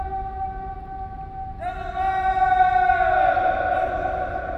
Jacob Lines, Karachi, Pakistan - Military salute at the tomb of Muhammad Ali Jinnah
Recording of the daily military salute at the Muhammad Ali Jinnah tomb, otherwise known as Mazar-e-Quaid. Muhammad Ali Jinnah was the founder of Pakistan.
13 October 2015, 15:00